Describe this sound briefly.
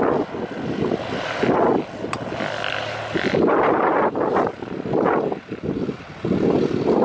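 Twin piston-engine propeller airplane taxiing, its engines running at low taxi power, overlaid by gusty wind buffeting the microphone that makes the level swell and drop unevenly.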